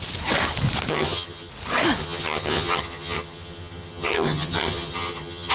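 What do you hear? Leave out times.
Golden retriever whining briefly a few times while it moves about in deep snow, with scattered rustling and crunching in between.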